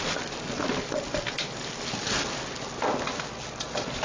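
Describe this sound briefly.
Kitchen food-preparation sounds: a steady hiss with scattered sharp clinks and knocks of utensils and dishes.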